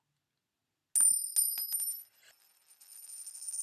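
High-pitched metallic ringing: two sharp strikes a little over a second in, about half a second apart, ring on with a few scattered ticks. Near the end a rising tinkling shimmer builds and cuts off suddenly.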